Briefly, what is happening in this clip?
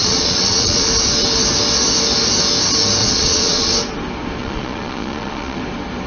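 Ultrasonic cleaning tank running: a loud, high-pitched hiss from the agitated water.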